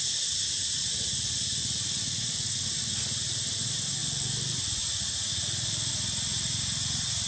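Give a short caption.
Steady outdoor ambience.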